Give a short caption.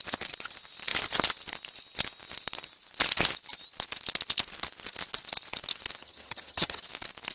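Painter's tape being pulled off the roll, torn into strips and pressed onto a stand mixer's housing: a string of crackly rips and crinkles, with a few longer rips.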